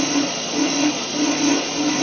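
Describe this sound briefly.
Hands scrubbing a plastic shower head in soapy water with short scratchy strokes.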